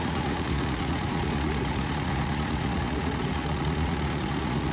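Tractor-driven paddy thresher running steadily while sheaves of rice are fed into it: a continuous, even engine-and-machine drone.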